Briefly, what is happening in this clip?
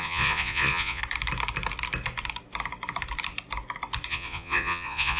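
Steady fast typing on a KBD8X MKII polycarbonate mechanical keyboard with lubed, filmed C3 Tangerine linear switches under MT3 Serika keycaps, on a POM plate.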